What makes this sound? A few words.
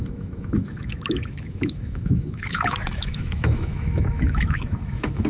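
water splashing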